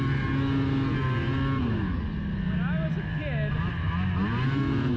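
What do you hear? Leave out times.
2005 two-stroke snowmobile engine running under way, its revs rising and falling again and again as the throttle is worked.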